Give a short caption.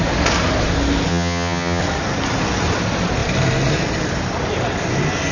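Outdoor urban ambience.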